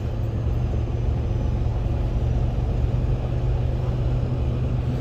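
Semi truck's diesel engine and tyre noise heard inside the cab while driving. The engine note drops sharply at the start as the revs fall, then holds a steady drone.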